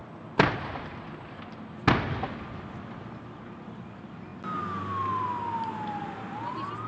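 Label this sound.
explosion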